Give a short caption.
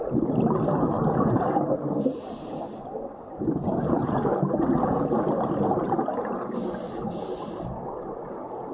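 Scuba diver breathing through a regulator underwater.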